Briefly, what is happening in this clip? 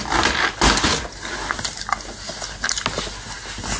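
Knocks, clatter and crackling of small objects being handled close to the phone's microphone.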